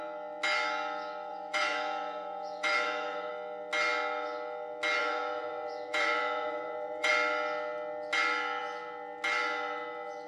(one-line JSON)
{"title": "Costera de les Moreres, Bolulla, Alicante, Espagne - Bolulla - Province d'Alicante - Espagne - Messe de 11h", "date": "2022-07-17 11:00:00", "description": "Bolulla - Province d'Alicante - Espagne\nMesse de 11h\nPas de volée mais tintements simultanées\nZOOM F3 - AKG 451B", "latitude": "38.68", "longitude": "-0.11", "altitude": "217", "timezone": "Europe/Madrid"}